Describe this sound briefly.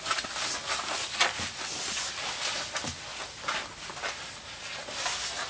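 Half-width kimono obi being wrapped around the waist and pulled off again: cloth rustling and brushing in short irregular strokes.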